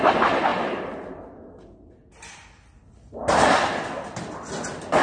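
A large sheet-metal radiator shroud scraping and rattling as it is handled, then thrown onto a heap of scrap metal: two sudden loud crashes, one about three seconds in and another near the end.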